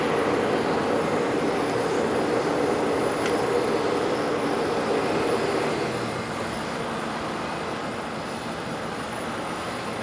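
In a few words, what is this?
aircraft engine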